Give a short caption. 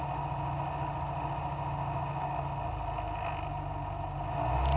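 Mallock Mk8B racing car's engine running. It cuts in suddenly, dips for a moment.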